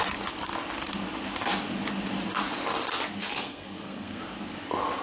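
Crinkling and crackling of a Christmas cracker's paper wrapping as a Yorkshire terrier chews and tugs at it, in irregular bursts that stop about three and a half seconds in.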